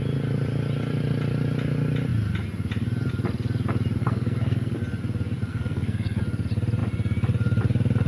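A faint, steady engine hum that shifts in pitch about one and a half seconds in, with scattered short clicks and chirps over it.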